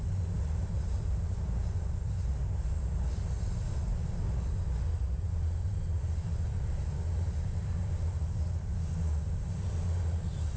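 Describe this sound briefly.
TTC Line 1 Yonge subway train running at a steady speed: a loud, even low rumble of wheels on rail, with a faint high wheel squeal at times.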